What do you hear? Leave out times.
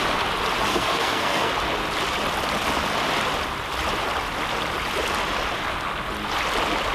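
Wind buffeting the microphone over small waves lapping at the shoreline.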